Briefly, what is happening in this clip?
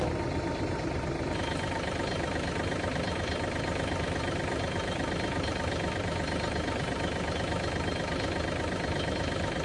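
John Deere tractor engine running steadily at idle with the PTO engaged, driving the sprayer's agitator.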